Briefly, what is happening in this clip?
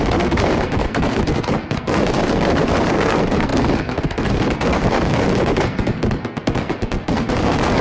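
Fireworks display's closing barrage: aerial shells bursting in a dense, continuous, very loud volley of bangs and crackle.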